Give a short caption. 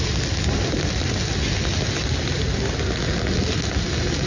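Chicken on metal skewers sizzling over a charcoal barbecue grill, with scattered sharp crackles from the burning coals.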